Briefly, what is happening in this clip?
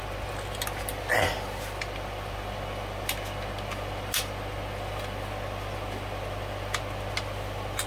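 Scattered clicks and taps from hands working on a record player's mechanism.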